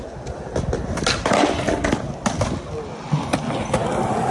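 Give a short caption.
Skateboard wheels rolling over concrete, with sharp clacks of the board hitting the ground.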